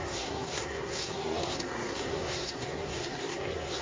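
Firman FGB389 backpack brush cutter's small engine running at high speed, its pitch wavering slightly under load, with the swish of the cutting head slicing through dry grass about twice a second.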